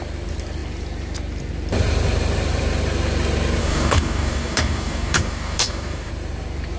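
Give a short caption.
A car tyre rolling over and crushing objects on concrete, with the car's engine running low in the background.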